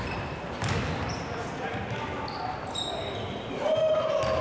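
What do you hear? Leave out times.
Indoor basketball game in a large, echoing gym: the ball bouncing on the hardwood, players calling out.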